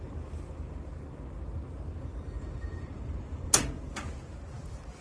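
Steel parcel-locker door of a DHL Packstation springing open, with one sharp clack a little under four seconds in and a softer knock about half a second later, over a steady low rumble.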